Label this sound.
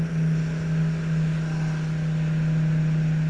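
outboard motor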